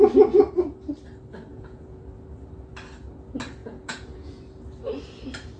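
A short laugh, then a few sharp clinks of spoons against metal plates as two people eat, over a faint steady hum.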